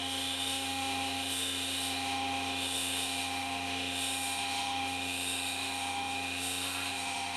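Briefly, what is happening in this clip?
Backpack brush cutter's engine running at a steady high speed while cutting tall wet grass.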